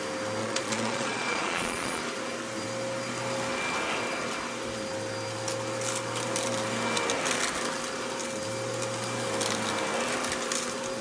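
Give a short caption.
Upright vacuum cleaner running on a shag rug, its motor giving a steady whine.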